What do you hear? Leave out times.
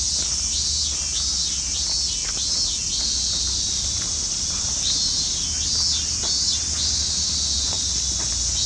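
Insects singing in a steady, high, continuous drone.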